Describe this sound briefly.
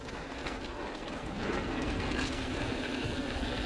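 Rush of wind on the camera microphone mixed with tyres rolling over a dirt singletrack as a mountain bike picks up speed.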